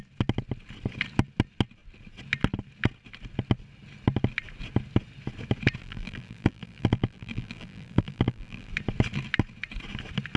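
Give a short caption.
Mountain bike ridden fast over a rough dirt trail: a continuous run of irregular knocks and rattles from the bike and its tyres, with rolling and wind noise beneath.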